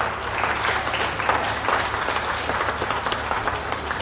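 Audience applauding: dense, steady clapping from many hands that thins out near the end.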